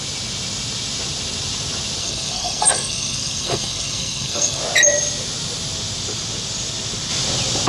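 Sawn lumber and the steel log stops and clamp of a Wood-Mizer LT15 sawmill bed being handled: a few light metal clicks, one with a short ring about halfway, then two heavy wooden knocks near the end as a board is stood on edge on the bed, over a steady high hiss.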